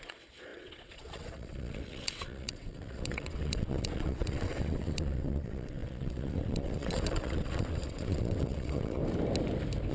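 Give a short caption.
Downhill mountain bike descending a dirt trail: wind buffeting the camera's microphone and tyres rolling over the ground, with frequent clattering knocks from the bike over bumps.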